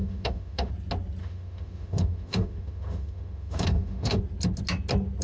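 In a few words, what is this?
gear shifter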